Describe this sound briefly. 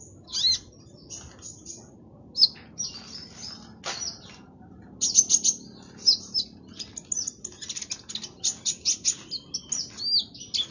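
Caged kolibri ninja (Van Hasselt's sunbird) singing in the lively, worked-up state birdkeepers call ngobra: a fast run of sharp, high-pitched chirps and short twittering trills.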